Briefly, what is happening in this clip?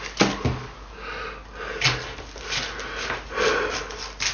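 A kitchen knife trimming and peeling onions on a plastic cutting board: irregular taps and clicks of the blade on the board, with the dry onion skins being pulled off in between.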